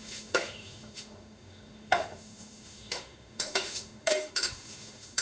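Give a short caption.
A spoon stirring in a pot, with irregular clinks and knocks against its sides. A low steady hum sits underneath.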